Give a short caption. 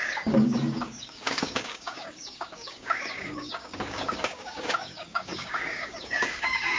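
Chickens clucking and calling again and again around the yard, over crisp rustling and crackling of fresh banana leaves being handled and pressed into a woven bamboo basket.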